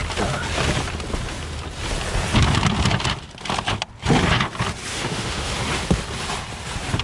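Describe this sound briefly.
Plastic bags and bubble wrap crinkling and rustling nonstop as rubbish is rummaged through by hand, with cardboard being shifted and a few sharp knocks.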